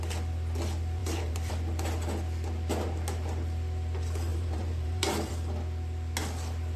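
Metal spatula scraping and knocking against a steel kadai as thick semolina halwa is stirred, in short irregular scrapes, with two louder scrapes about five and a half and just under six and a half seconds in. A steady low hum sits under it.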